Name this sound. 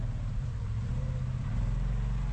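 UTV engine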